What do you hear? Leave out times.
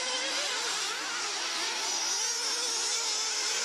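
Several 1/8-scale nitro RC buggies' small glow engines running together on track, with overlapping whines that keep rising and falling as each car revs up and backs off.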